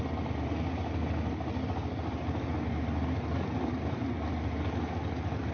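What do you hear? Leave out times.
Performance boat's engine idling as the boat moves slowly through calm water, a steady deep rumble that holds unchanged throughout.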